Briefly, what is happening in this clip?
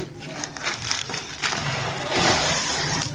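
A small cardboard box being handled and opened by hand: scattered faint taps and clicks as the sealed flap is worked loose.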